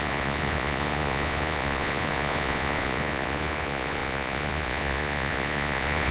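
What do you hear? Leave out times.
JR Hokkaido KiHa 283 series diesel multiple unit pulling out of a station, its diesel engines running under load with a steady low drone and a high whine that wavers in pitch.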